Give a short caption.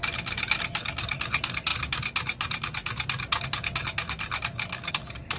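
Wire whisk beating a coconut-milk mixture in a plastic measuring jug: a rapid, continuous clicking and scraping of the wires against the jug's sides.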